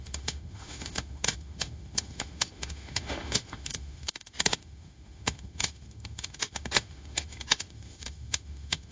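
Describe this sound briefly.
Split-wood kindling fire crackling.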